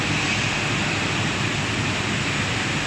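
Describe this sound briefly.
Steady background noise of a machine-tool factory hall: an even hiss with a low hum underneath, and no distinct knocks or cutting sounds.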